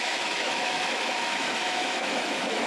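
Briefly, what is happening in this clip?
Trains running past close by. First a red DB Regio diesel multiple unit runs along the platform with a slowly falling tone.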